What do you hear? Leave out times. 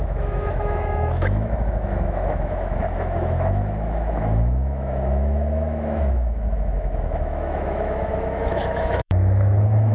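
UAZ-469 off-roader's engine labouring in low gear, revving up and easing off again and again as it works along deep snowy ruts.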